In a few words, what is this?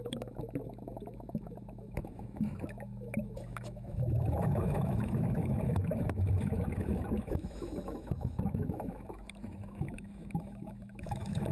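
scuba bubbles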